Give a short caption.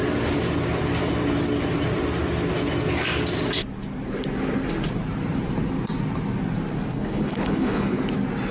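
Steady hum of a bathroom exhaust fan, with faint scrubbing from a manual toothbrush.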